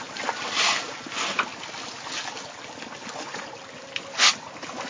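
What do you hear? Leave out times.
Farmed catfish splashing at the surface of a pond as they feed.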